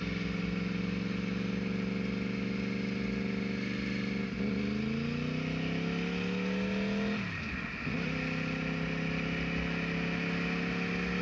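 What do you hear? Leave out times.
Yamaha R1 sport bike's inline-four engine running under way.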